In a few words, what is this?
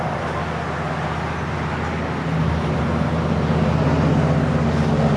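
diesel locomotive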